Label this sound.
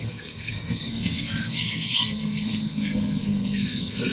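machete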